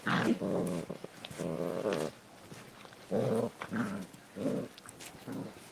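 Akita puppies growling as they play-fight, a string of short growls that thin out and stop about five and a half seconds in.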